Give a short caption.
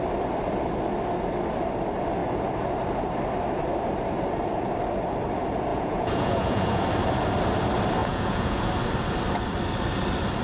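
Cabin noise of a Cessna 172 on approach and landing.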